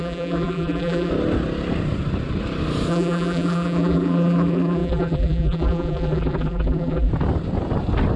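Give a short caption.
Motorcycle engine revving under load on a steep off-road hill climb, its pitch rising and falling as the throttle is opened and eased.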